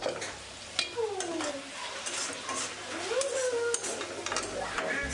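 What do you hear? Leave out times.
A metal spatula stirring and scraping onion-tomato masala as it sizzles and fries in a metal kadai, with quick clicks of metal on metal and a couple of sliding squeaks.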